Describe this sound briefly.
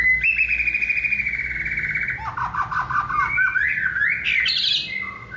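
Male white-rumped shama singing in a cage: a varied run of clear whistled phrases, up-and-down slurs and rapid trills, mixed with sharp clicks and short pauses. The bird is in full breeding condition ('on fire'), the state in which shamas sing hardest.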